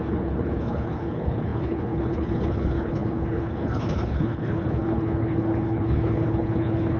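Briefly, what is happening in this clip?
Cabin noise of a vehicle driving at highway speed.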